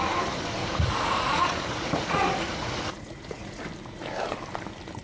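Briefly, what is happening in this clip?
Steady hiss of stovetop cooking over a lit gas burner where a charcoal briquette is heating.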